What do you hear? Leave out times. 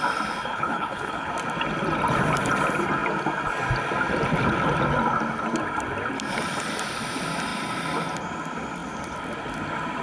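Scuba diver's regulator breathing, heard underwater.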